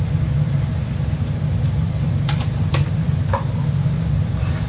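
Pan of mung bean stew boiling on a gas stove, a few short pops over a steady low hum.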